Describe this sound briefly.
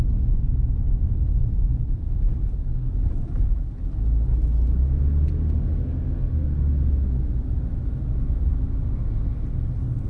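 Car driving along a road: a low, steady rumble of road and engine noise.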